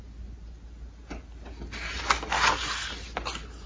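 A picture book's paper page being turned by hand, with a short soft rustle and a few light clicks starting about two seconds in.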